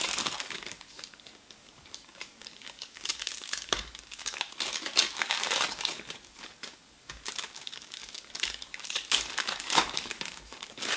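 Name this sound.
card pack wrapper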